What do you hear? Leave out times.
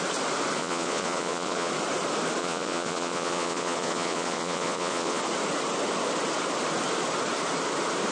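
Mountain river rushing over rocks: a steady, even rush of water.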